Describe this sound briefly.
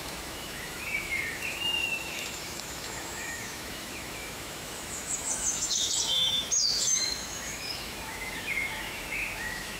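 Several songbirds singing together in a spring woodland chorus.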